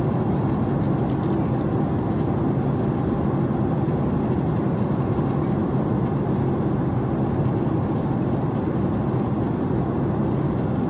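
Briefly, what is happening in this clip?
Steady in-flight cabin noise of a Boeing 767-400: the engines and rushing airflow make an even, unchanging low rumble heard from a window seat by the wing. A few faint clicks sound over it.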